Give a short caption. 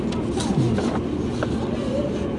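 Steady hum of a car driving slowly, heard from inside the cabin.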